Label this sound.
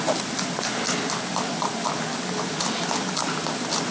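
rabbit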